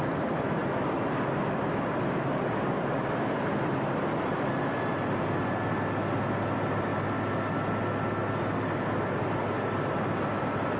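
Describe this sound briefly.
Cabin noise of an Aérospatiale AS350B Squirrel helicopter in flight: the steady rush of rotor and Turbomeca Arriel 1B turboshaft engine, with thin high turbine whine tones over it.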